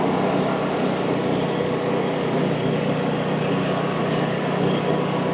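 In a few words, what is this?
bandsaw mill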